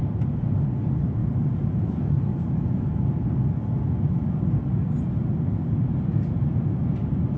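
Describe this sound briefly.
Cabin noise inside an Airbus A350 airliner climbing after takeoff: a steady low rumble of engines and airflow.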